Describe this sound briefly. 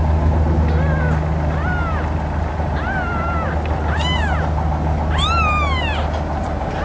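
Newborn kittens, eyes still closed, mewing.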